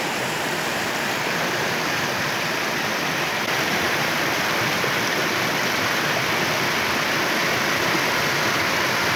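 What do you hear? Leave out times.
Muddy floodwater rushing through a drainage channel in heavy rain: a steady, continuous rush of churning water.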